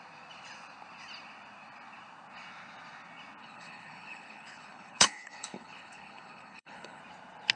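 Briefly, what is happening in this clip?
Corvids cawing in the background.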